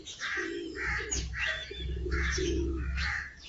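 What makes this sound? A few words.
sparrow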